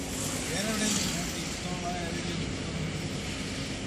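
Steady low rumble of road and engine noise heard from inside a moving car's cabin, with faint voices talking under it.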